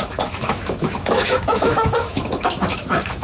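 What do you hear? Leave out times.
Domestic hens clucking in short, scattered calls as they peck at food around their feed bowls, with small pecking taps among them.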